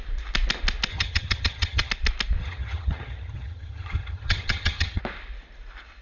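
Paintball markers firing rapid strings of shots at about seven a second. A long string starts about half a second in, another comes around the middle, and a short one falls near the end, all over a low rumble.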